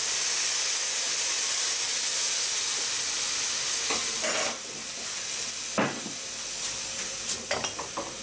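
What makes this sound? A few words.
frying pan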